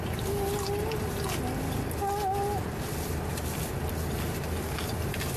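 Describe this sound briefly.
Close-up chewing of a sandwich: wet mouth clicks and smacks scattered throughout.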